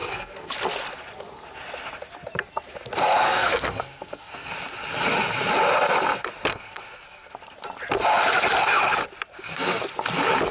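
Fishing reel being wound in three bursts of rough, grinding noise, with knocks and clicks between them from the rod being handled close to the rod-mounted camera, as a fish is played.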